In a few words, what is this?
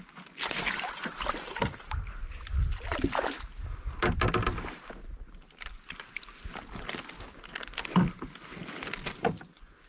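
kayak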